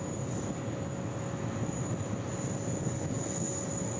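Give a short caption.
Steady jet engine noise with a constant whine, neither rising nor fading.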